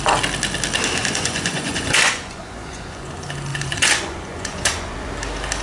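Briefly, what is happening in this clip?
Small Lego electric motor spinning a plastic fan directly, without the gearbox, at full speed: a fast, even whirring rattle.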